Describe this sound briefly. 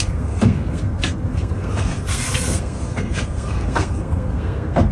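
Handling noise from a phone being carried and panned: scattered clicks and rubbing.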